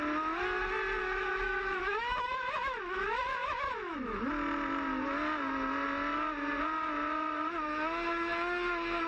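Twin Lehner brushless electric motors of an HPR115 RC speedboat whining steadily under way. The pitch wavers and dips sharply about two and a half to four and a half seconds in, then settles back to a steady whine.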